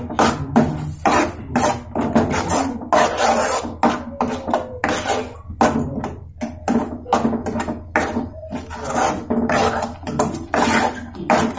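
Steel spoon stirring a thick onion-tomato paste around a nonstick pan, scraping the pan in quick, irregular strokes.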